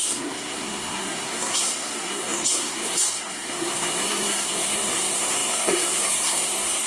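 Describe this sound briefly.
Loaded heavy trucks climbing a steep hairpin, diesel engines running under load, with frequent short, sharp air-brake hisses scattered through.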